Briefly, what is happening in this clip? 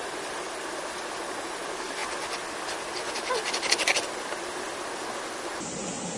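Hand pruning saw cutting down into an upright wooden log, in quick rhythmic back-and-forth strokes.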